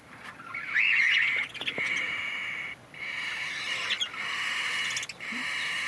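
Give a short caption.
Newly hatched cockatiel chicks giving high, buzzy begging calls. Scattered short calls come first.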